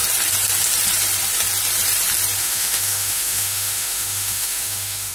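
Chopped banana flower sizzling in oil and water in a pan while being stirred with a wooden spatula: a steady hiss that eases off a little near the end.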